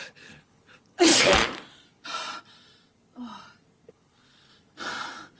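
A woman's single loud sneeze about a second in, going off together with an explosive bowel release: the comic 'shit sneeze'. Short gasping breaths come before and after it.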